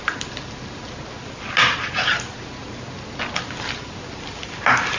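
Kitchen knife cutting through fresh figs and knocking on a plastic cutting board: two sharp knocks, about two seconds in and near the end, with a few fainter taps between.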